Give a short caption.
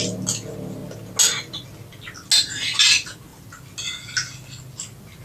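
Metal spoon scraping and clinking against a ceramic bowl as food is scooped up, in about six short scratchy bursts.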